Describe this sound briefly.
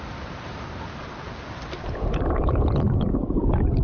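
Steady rush of a shallow river's flowing water.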